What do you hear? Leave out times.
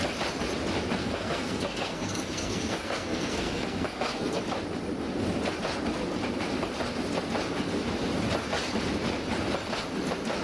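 Container flat wagons of a freight train rolling past close by, their wheels clattering over the rail joints in a steady clickety-clack.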